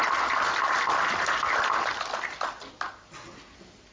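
Applause from a roomful of people, the clapping thinning out and dying away about three seconds in, with a last lone clap.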